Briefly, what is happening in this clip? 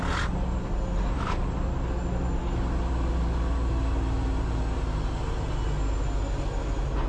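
Inside the cab of a dump truck under way, its Cummins X15 diesel runs steadily, the engine note stepping up and down as gears are changed.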